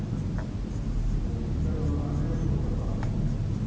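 Marker pen writing on a whiteboard: faint strokes and scratches of the felt tip on the board.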